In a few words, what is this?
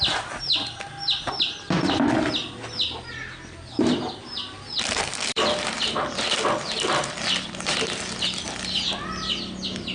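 chicken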